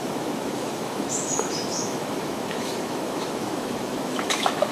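Steady outdoor background hiss, with a short high bird chirp about one and a half seconds in and a quick run of three or four sharp clicks near the end.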